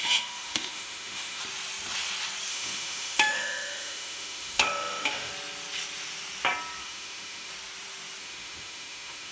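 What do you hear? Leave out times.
A metal spoon scraping and knocking irregularly against a large metal wok while raw ground meat with onion and garlic is stirred. The harder knocks leave the wok ringing briefly, and a light frying sizzle sits underneath.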